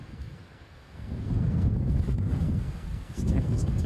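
Wind buffeting the camera microphone as a low rumble. It eases off briefly about half a second in, then comes back strongly from about a second in.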